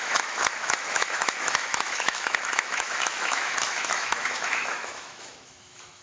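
Audience applauding, the clapping fading out about four and a half seconds in.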